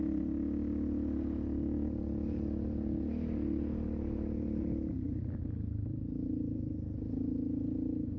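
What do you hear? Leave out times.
Yamaha Raptor 700R ATV's single-cylinder four-stroke engine running steadily under throttle on a trail ride. Its pitch dips and rises several times as the throttle is eased off and opened again.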